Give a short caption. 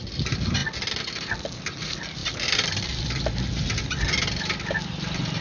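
Motorbike engine running.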